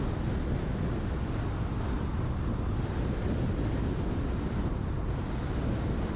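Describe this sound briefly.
Steady road noise of a car driving at speed: tyre rumble on asphalt with wind on the microphone.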